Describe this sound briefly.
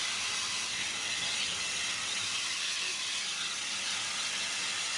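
Steam locomotive heard from the footplate while running: a loud, steady hiss of steam with the noise of the engine under way.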